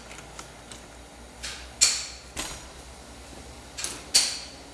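A few sharp clicks and scrapes of a hand tool and engine-bay parts being handled, a second or two apart, the loudest about two seconds in, over a low steady hum.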